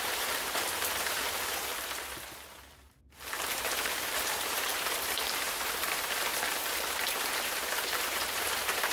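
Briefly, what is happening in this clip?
Heavy rain pouring: a steady, loud hiss with scattered drop ticks.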